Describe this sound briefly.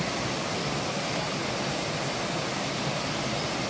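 Fast-flowing river rushing over rocks, a steady unbroken roar of water.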